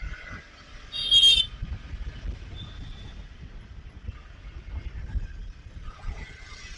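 Wind rumble on the microphone and a scooter's engine while riding in traffic, with a short, high vehicle horn beep about half a second in.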